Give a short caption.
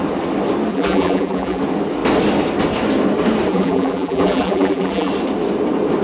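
Train running along the track: a steady rumble with irregular sharp clicks of the wheels passing over rail joints and points.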